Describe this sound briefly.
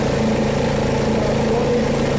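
A Snapper riding mower's engine running steadily, driving the deck belt and pulleys on a newly replaced spindle.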